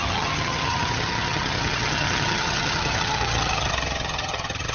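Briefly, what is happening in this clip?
Swaraj 744 XT tractor's three-cylinder diesel engine working in mud.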